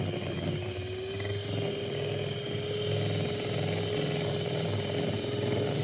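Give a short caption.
Electric hand mixer running with a steady motor whine, its beaters whipping butter icing of butter and icing sugar in a bowl.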